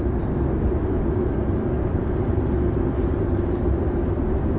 Railway station, Praha, Czechia - (84 BI) Nook with a pigeon
Binaural recording of a nook in a railway station. Room tone ambience with a pigeon flying in the middle and some people walking.
Recorded with Soundman OKM on Zoom H2n